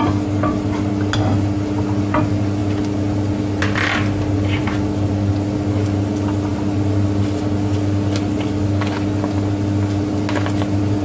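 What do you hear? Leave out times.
Minced chicken sizzling in oil in a nonstick frying pan, with a wooden spatula scraping and tapping against the pan as it is stirred.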